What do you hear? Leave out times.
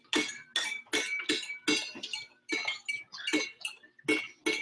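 Wheelbarrows struck as percussion instruments.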